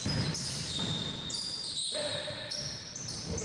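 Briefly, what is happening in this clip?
Basketball being dribbled on a court, with repeated bounces, and sneakers squeaking on the floor in many short high squeaks.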